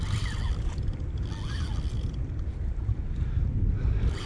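Wind buffeting the microphone in a steady low rumble, with two short bursts of higher hiss, one at the start and one near the end.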